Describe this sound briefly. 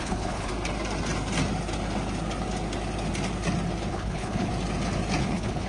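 Tractor diesel engine running steadily under load, driving a tractor-mounted reaper whose mechanical clatter mixes with the engine as it cuts through standing wheat.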